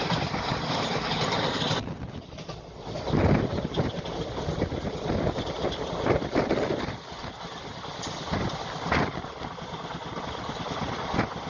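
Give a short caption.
Passenger train running, heard from aboard a coach: steady rumble and rattle of wheels on the track.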